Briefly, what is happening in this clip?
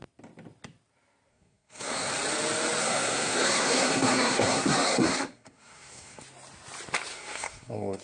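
Electric drill-driver driving a screw into the wheel-arch liner.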